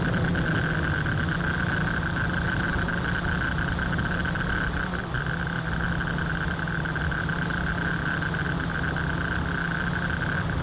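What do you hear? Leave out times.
WLtoys V303 Seeker quadcopter's motors and propellers whining steadily in flight, picked up close by its onboard camera.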